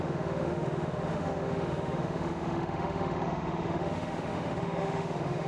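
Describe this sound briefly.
Mygale 500 micro excavator's small petrol engine running steadily while the machine tracks along, its pitch shifting slightly now and then.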